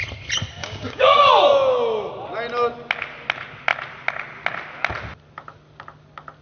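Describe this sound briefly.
Table tennis ball clicking sharply off bats and table in a rally.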